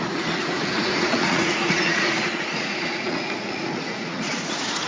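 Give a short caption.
Modified Power Wheels ride-on toy cars driving over concrete.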